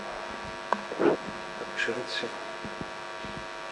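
Steady electrical mains hum from the microphone and sound system, with a sharp click about a second in and a few short faint sounds after it.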